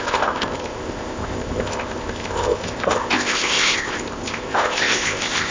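Water splashing in irregular bursts as a person wades and swims in a river pool, over a steady rush of water.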